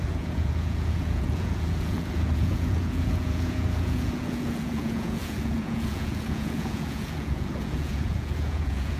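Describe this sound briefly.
Wind buffeting the microphone over the wash and splash of choppy water, with a steady low rumble underneath.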